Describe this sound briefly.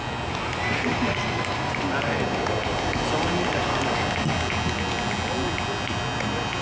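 Low background chatter of spectators.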